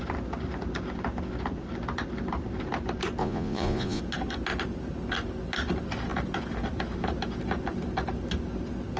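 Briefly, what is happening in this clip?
Irregular small clicks and taps of a screwdriver and screws working on the plastic mount of an RC retractable landing gear unit, as the unit is screwed down.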